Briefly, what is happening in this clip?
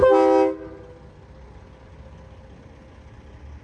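Big-rig truck going by with its diesel engine rumbling and swelling.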